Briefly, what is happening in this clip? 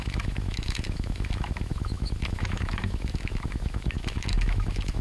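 Small stone garden fountain bubbling water up over its rock basin, heard close up as a steady low gurgling rumble. Lesser goldfinches splash in the shallow water, making short scattered splashes and flutters throughout.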